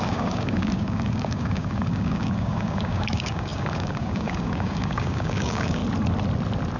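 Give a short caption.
Rainwater trickling and splashing through a muddy trench, with wet squelches of mud being scooped by hand to let a full swale overflow. Many small splashes and ticks run over a steady watery hiss.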